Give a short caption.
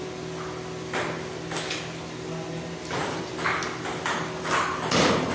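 Table tennis rallies.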